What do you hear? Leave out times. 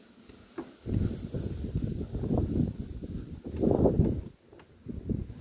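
Wind buffeting the microphone in irregular gusts, with a few sharp clicks and knocks from the car's rear seat fittings being handled.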